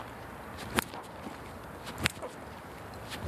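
Bat striking flipped balls in quick succession: four sharp cracks about a second and a quarter apart, one per swing of a five-swing drill.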